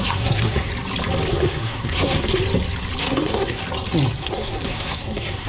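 Tap water running into a metal pan of chopped cassava pieces in a stainless steel sink as the pieces are washed by hand; the water sound cuts off near the end.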